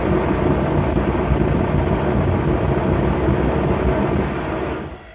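Homemade jet engine, its centrifugal compressor driven by an electric motor, running with a loud, steady roar and low rumble, dying away sharply near the end.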